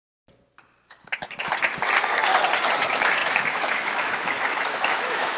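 Silence, then an audience's applause: a few scattered claps about half a second in, quickly building into steady clapping from many hands.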